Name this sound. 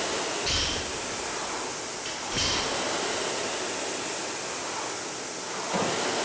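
rowing machine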